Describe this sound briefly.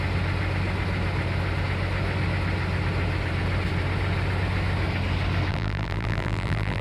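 Full-size Jeep engine idling with a misfire.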